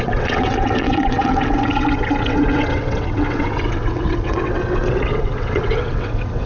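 Antifreeze poured from a plastic jug into a hose end to winterize a marine engine's cooling system: a faint steady trickle and gurgle whose pitch slowly rises as the hose fills.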